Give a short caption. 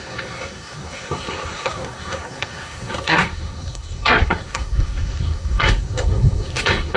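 Claw hammers striking nails into wooden boards.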